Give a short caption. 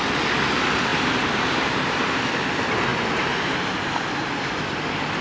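Road traffic: cars and trucks driving through an intersection on wet pavement, with a steady wash of tyre and engine noise.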